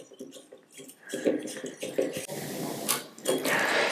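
Light metallic clicks and scraping from a folding hex key tool turning the set screw on a compound bow's arrow rest, then being handled.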